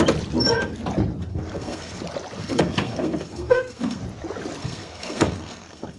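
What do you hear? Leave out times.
Water splashing and lapping against a small boat as it moves along the river, with irregular knocks and bumps from the hull.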